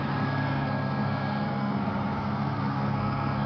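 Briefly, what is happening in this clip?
A fire truck's Detroit Diesel six-cylinder diesel engine idling steadily.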